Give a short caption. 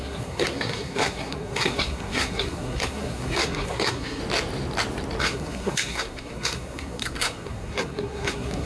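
Close-miked eating: sharp crunches and chewing as a dill pickle spear and a deli sub sandwich are bitten and chewed, with crisp crunches throughout.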